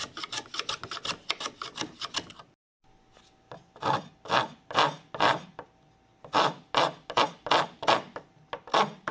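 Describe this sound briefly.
A bench holdfast is knocked down with a few sharp hammer blows.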